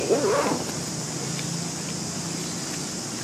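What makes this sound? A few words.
animal call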